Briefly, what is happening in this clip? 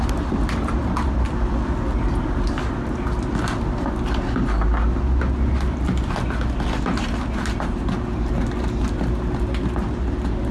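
Scattered small clicks and taps of plastic cups, bottles and spoons being handled while slime is stirred and kneaded, over a faint steady hum.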